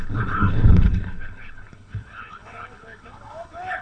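Football players shouting and calling across the pitch, the voices distant and unclear. A heavy low rumble on the microphone dominates the first second and a half.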